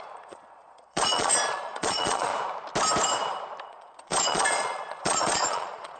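Five shots from a Glock 19 Gen 5 9mm pistol, fired about a second apart. Each report is followed by the ringing clang of a steel plate target being hit, fading over about a second.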